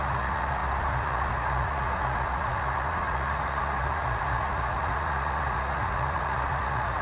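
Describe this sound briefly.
Steady rushing noise on a Boeing 737-800 flight deck in flight: airflow and air-conditioning hiss.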